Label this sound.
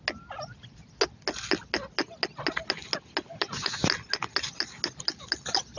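francolin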